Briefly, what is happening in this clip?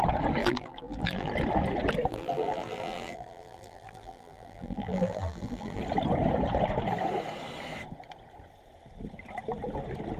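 Scuba breathing heard underwater.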